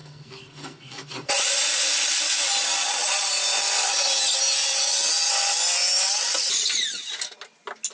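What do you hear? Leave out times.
Circular saw cutting through pine board.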